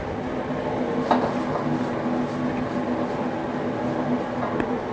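Steady rush of a commercial wok-range burner and kitchen extraction, with a light metal clank of the wok about a second in. Faint scraping follows as the hot wok is wiped out with a cloth.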